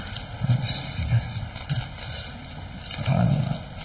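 Handling noise at a wooden lectern: a few sharp knocks and paper rustles as a card and papers are picked up and sorted, with some quiet mumbled speech between them.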